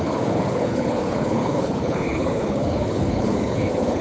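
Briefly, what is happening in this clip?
Sea surf breaking and washing up a sandy beach in a steady wash, with wind buffeting the microphone as a low rumble.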